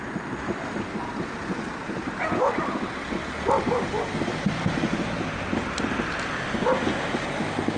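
A dog barking a few times, short single barks, over a continuous low crackle and rumble of distant fireworks.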